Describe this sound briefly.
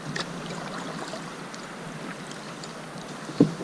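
Paddling a plastic sit-on-top fishing kayak: paddle strokes in the water with trickling drips and small clicks.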